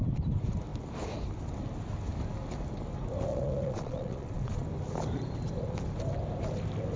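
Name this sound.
wind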